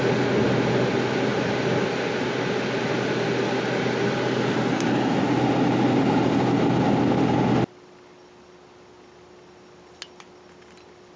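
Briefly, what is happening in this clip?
The EZ30 flat-six engine of a 2002 Subaru Outback idling steadily, running in closed loop on new oxygen sensors.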